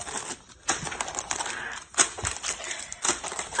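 Plastic candy wrappers crinkling and rustling in irregular crackles as hands rummage through a pile of wrapped candy.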